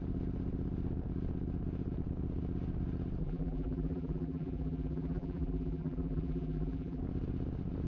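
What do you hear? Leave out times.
Triumph Speed Twin 1200's parallel-twin engine running at steady revs while riding.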